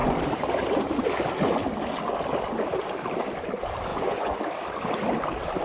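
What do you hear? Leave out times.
River water sloshing and swishing around a person's legs as they wade through a shallow river, in a continuous, uneven churn.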